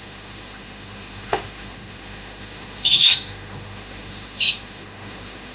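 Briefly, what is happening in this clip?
Crickets chirring steadily at a high pitch over a low electrical hum. Four short, sharp sounds break in.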